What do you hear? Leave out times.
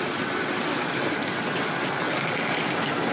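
Model railway goods train running along sectional track.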